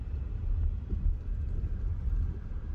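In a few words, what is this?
car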